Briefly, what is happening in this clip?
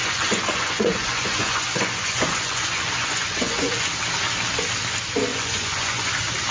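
Sliced bell peppers and onions sizzling in hot grapeseed oil in a discada; the sizzle starts suddenly as they hit the pan and stays steady and loud.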